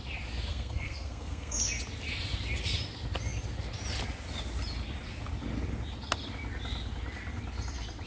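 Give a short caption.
Birds chirping over a low steady outdoor rumble.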